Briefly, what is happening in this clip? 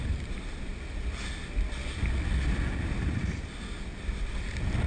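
Wind gusting over a worn camera's microphone high in a sailing ship's rigging.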